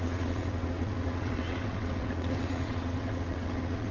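Room tone: a steady low hum with no other distinct sound.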